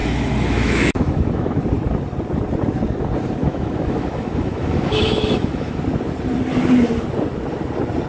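A car driving on a rough road, its engine and road noise making a steady low rumble, with wind on the microphone. The sound changes abruptly about a second in, and a brief high tone sounds about five seconds in.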